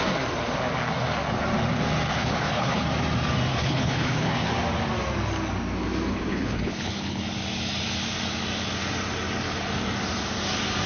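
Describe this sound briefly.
MAN rally truck's diesel engine running under load as the truck drives fast through desert sand, the engine note rising and falling.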